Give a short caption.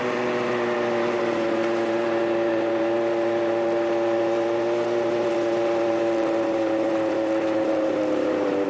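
Snowmobile engine running under way, heard from the rider's own seat.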